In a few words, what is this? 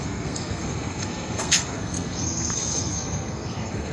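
outdoor ambience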